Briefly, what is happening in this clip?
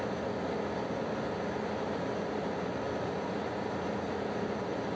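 Steady, loud drone of ship's engine-room machinery, a constant roar of noise with a low hum running through it and no change in level.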